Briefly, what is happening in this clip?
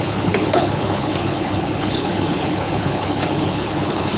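A silicone spatula knocking and scraping against a nonstick pan as toasting bread sandwiches are pressed and moved, about seven short knocks at irregular moments over a steady low hum.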